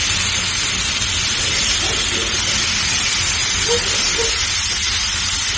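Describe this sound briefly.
Raw diced chicken frying in oil on a hot Blackstone flat-top griddle.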